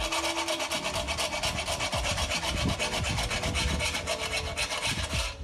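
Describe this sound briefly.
Hand file rasping on metal in quick, even strokes, enlarging a mounting hole so a modified clamp will fit the fork leg.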